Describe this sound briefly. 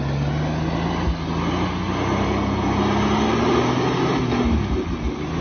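Jeep Grand Cherokee WJ engine revving up and falling back again and again as it spins its wheels in a deep mud puddle, trying to power out while stuck. Its rusty exhaust has been knocked off, so it runs without a muffler.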